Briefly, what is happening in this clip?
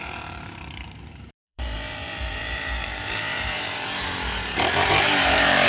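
Motorcycle engine revving up and down as the bike is held in wheelies, broken by two abrupt cuts.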